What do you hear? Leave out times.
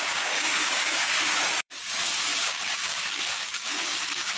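Rain falling steadily, an even hiss of drops on leaves and wet ground.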